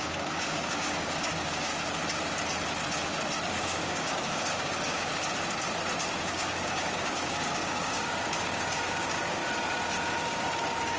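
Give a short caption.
Braud 2065 combine harvester working through barley: its engine running steadily under the clatter of the cutting and threshing mechanism, with a fast, regular clicking.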